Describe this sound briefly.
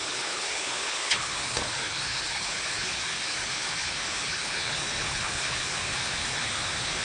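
Laifen Swift high-speed hair dryer, with a 110,000 RPM brushless motor, running and blowing hard: a steady rush of air with no clear motor whine, mostly just the sound of the air.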